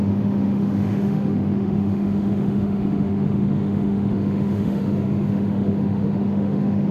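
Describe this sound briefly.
Split air conditioner running: a steady, even low hum at one pitch with a faint steady high tone above it.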